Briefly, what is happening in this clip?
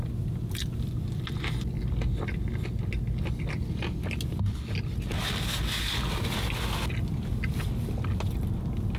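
Close-up eating sounds: a man biting and chewing a fast-food burger, with crunching and crackling handling noises and a sharp click.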